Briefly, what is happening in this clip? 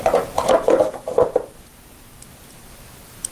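Hard plastic drive cover being fitted over a planer's chain-and-sprocket drive: a series of clunks and clicks of plastic against metal.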